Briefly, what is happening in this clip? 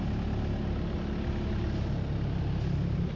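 Komatsu PC55MR mini excavator's diesel engine running steadily under load as it works.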